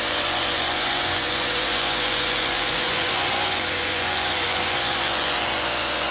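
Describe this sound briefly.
Kärcher home pressure washer running: a loud, steady hiss of the high-pressure water jet blasting the sandstone paving, with the machine's motor and pump giving a steady whine underneath.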